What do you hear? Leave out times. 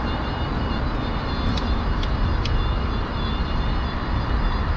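Mobility scooter running along a roadside path: a steady rumble with a thin high electric-motor whine. Several cars pass on the road alongside.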